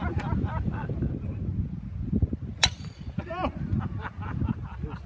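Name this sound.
golf shot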